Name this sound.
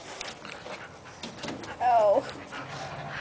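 dog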